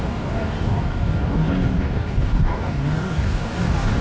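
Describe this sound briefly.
Steady wash of surf on a sandy beach, with wind rumbling on the microphone and faint voices of people in the background.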